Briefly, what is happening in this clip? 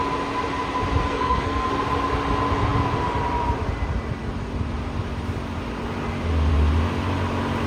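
Diesel engine of a fully loaded Fuso tronton truck running steadily under load as it climbs the hill, with other truck traffic.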